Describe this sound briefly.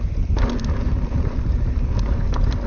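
Wind buffeting a ride-mounted camera's microphone at speed, with a heavy low rumble and scattered clatter and knocks from riding over rough trail.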